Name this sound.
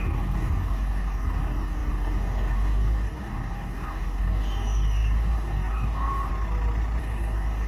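wheel loader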